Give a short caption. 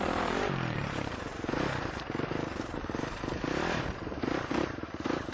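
KTM 450 four-stroke single-cylinder dirt bike engine under way, revving up and down repeatedly with the throttle. Stones and dirt clatter and scrape underneath.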